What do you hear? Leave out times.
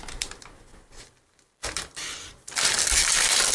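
Foil wrapper of a Bowman Draft Super Jumbo baseball card pack being torn open and peeled back, crinkling in two stretches.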